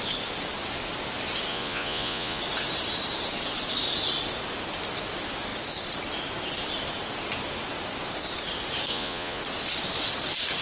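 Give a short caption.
Rainforest ambience: a faint steady hiss with scattered high chirps.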